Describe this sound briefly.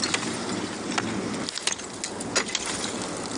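Chunks of frozen river ice being broken and handled.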